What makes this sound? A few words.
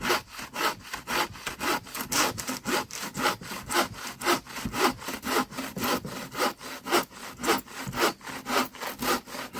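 hand saw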